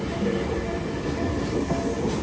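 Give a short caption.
A Tokyu electric train running slowly through a level crossing, the wheels clicking over the rails.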